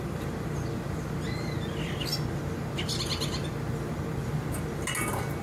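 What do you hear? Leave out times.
Starlings giving scattered short chirps and whistles.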